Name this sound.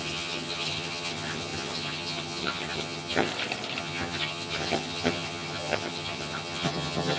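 frying food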